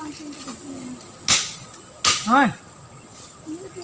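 Two sharp cracks of dry wood, about three-quarters of a second apart, as firewood is broken or cut in the undergrowth.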